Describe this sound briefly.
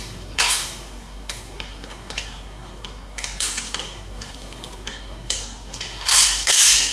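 Metal rope-access hardware being handled and clipped on: scattered clicks of a descender, backup device and carabiners being fitted onto the rope.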